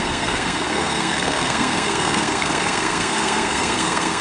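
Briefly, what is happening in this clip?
Light-sport airplane's propeller engine running at low taxi power as the plane rolls slowly past.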